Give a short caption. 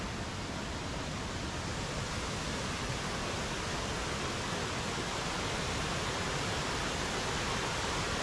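Waterfall rushing.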